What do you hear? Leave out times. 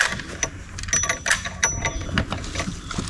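Scattered clicks and knocks of metal and wood as a muzzle-loading blunderbuss and its loading gear are handled for reloading, with three sharper clicks spread across the stretch.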